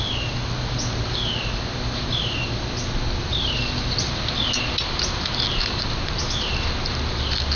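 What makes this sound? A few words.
bird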